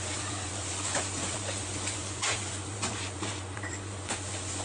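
Steady low mechanical hum of workshop machinery, with a few scattered light knocks and clicks, one sharper knock a little over halfway through.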